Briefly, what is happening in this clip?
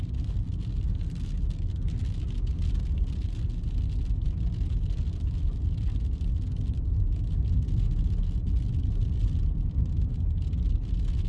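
Car cabin noise while driving on a wet road: a steady low rumble of engine and tyres.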